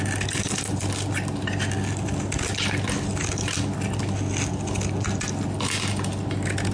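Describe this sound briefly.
A knife shaving curls off a bar of dry, green-painted, varnished soap: repeated crisp, crackling scraping strokes, some in quick clusters, over a faint steady low hum.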